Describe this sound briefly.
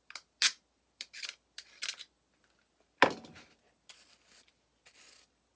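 Microfiber towel rubbing and scraping rust residue off a metal hand tool after a white-vinegar soak.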